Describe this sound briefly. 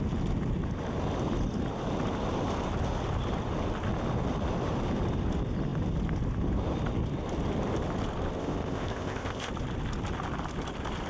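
Wind buffeting a helmet camera's microphone as a mountain bike rolls fast over a rocky dirt track, with tyre crunch and scattered sharp rattles from the bike over stones.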